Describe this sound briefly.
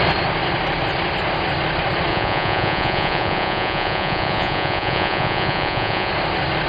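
Steady idling truck engine, unchanging in level, with a few faint knocks.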